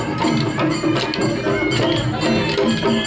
Saundatti, Saundatti Road, Celebration of Kannada language
India, Karnataka, Saundatti, march, Kannada, fanfare, Kannada is one of the twenty-two official languages of India and is the sole administrative language of the State of Karnataka. It is also one of the four classical languages of India.
Saundatti, Karnataka, India, 23 February